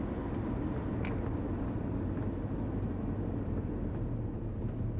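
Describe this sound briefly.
Turbocharged Subaru Forester with a large GT35 turbo and an automatic gearbox on the move.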